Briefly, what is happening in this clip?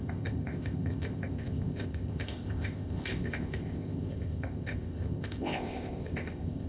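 Socket ratchet clicking as the oil cooler line bolt on the oil filter adapter housing is run in: a faint run of quick, uneven clicks.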